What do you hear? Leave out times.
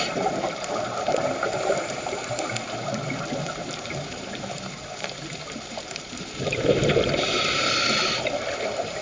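Scuba divers breathing through regulators underwater.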